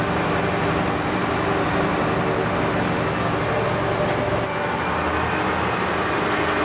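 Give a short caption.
Fendt Ideal 7T combine harvester running steadily, its engine and drives giving a continuous mechanical hum.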